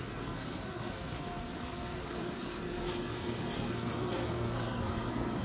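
A massed swarm of crickets singing: a dense, continuous high-pitched chorus. A low steady hum joins underneath from about halfway through.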